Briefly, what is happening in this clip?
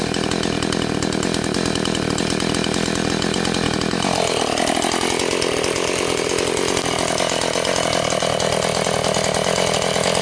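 Husqvarna 445 two-stroke chainsaw idling.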